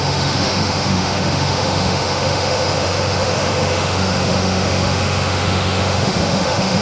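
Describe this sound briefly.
Sonalika DI 750 tractor's diesel engine running steadily under load while it pulls a trailer heaped with sand.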